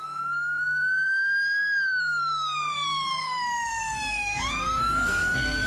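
Emergency vehicle siren wailing: a single tone that climbs slowly for about two seconds, slides back down for about two and a half, then climbs again. A low rumble joins underneath about halfway through.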